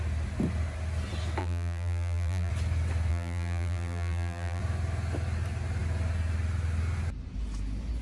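A steady, low, engine-like rumble with a few faint clicks and knocks. About seven seconds in, it cuts to a fainter, deeper rumble.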